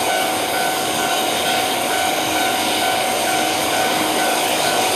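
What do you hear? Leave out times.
Level crossing warning bell ringing with an even, repeating pulse as a freight train approaches.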